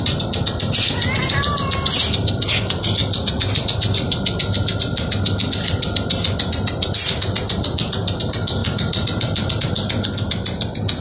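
A fast, even ticking, many ticks a second, with a louder click about seven seconds in. A stray cat gives a short meow about one and a half seconds in.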